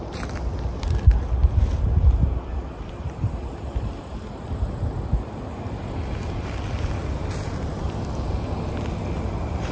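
Footsteps and low handling bumps of a handheld phone being carried over dry ground, the loudest thump about a second in. From about five seconds in there is a steady faint low rumble.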